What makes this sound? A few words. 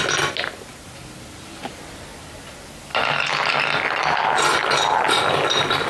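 marble run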